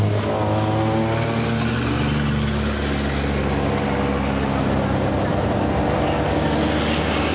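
Engines of road traffic passing close by: a motorcycle engine revs up, rising in pitch about half a second in, over the steady running of heavier vehicle engines. Near the end a light box truck drives past.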